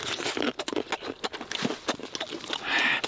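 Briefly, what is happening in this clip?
Close-miked eating.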